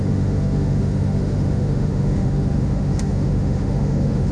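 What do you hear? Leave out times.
Rotax 582 two-stroke engine of an X-Air microlight running at low ground power while taxiing on grass.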